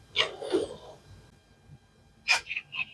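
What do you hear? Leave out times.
A few light taps and clicks.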